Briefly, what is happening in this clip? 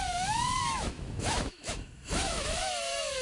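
FPV freestyle quadcopter's brushless motors whining, the pitch rising and falling with the throttle.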